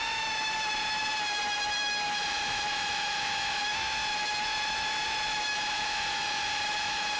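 Brushless motors and 3-inch props of a small FPV quadcopter at cruise throttle, heard from the onboard camera as a loud, steady high-pitched whine over a constant hiss. The pitch nudges up slightly about four seconds in.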